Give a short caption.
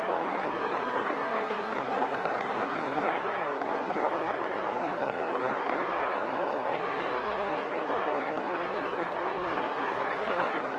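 Skywalker V6 FPV plane's 910kv brushless electric motor and propeller running in flight, heard from on board as a thin whine over a constant rush of air.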